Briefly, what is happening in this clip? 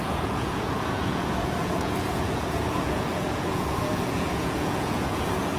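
Steady low rumble of a large railway station hall's background noise, with no distinct events.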